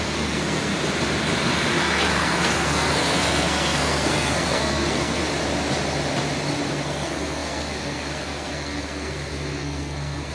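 State Railway of Thailand passenger coaches rolling past, the wheels and running gear making a steady rumble with a low drone, slowly fading as the last coach goes by. Near the end it cuts off suddenly to a quieter steady engine hum.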